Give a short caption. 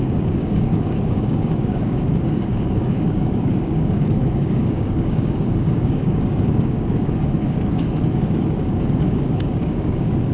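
Steady cabin noise of a Boeing 777-300ER in cruise flight: a loud, even, low rumble.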